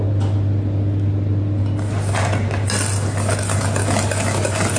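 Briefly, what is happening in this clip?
Wire whisk beating a mixture in a stainless steel bowl: fast metal scraping and clinking against the bowl.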